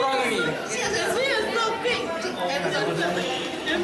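Several people talking at once, indistinct chatter in a room.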